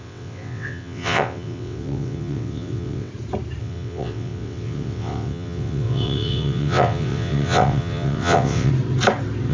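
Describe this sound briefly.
Kitchen knife cutting and dicing a raw potato on a cutting board: a dozen or so sharp, separate knocks of the blade meeting the board.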